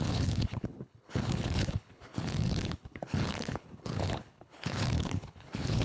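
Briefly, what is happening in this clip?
Paper pages of softcover books being rapidly riffled and flipped, in repeated fluttering rustles.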